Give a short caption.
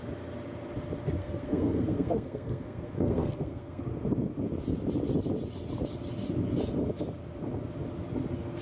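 Steady mechanical hum of rooftop air-conditioning equipment, with irregular rustling and scraping from handling around it.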